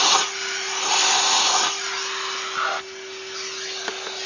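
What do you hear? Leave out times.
Vacuum cleaner running with a steady motor whine and rush of air as it sucks out the inside of a canister vacuum's body.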